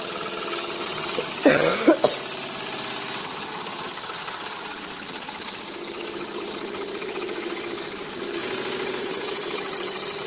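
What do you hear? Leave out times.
Homemade steam engine running under steam, with a steady hiss of escaping steam throughout.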